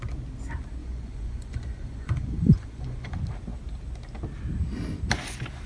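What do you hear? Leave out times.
Laptop keys tapped in scattered clicks as a passcode is typed.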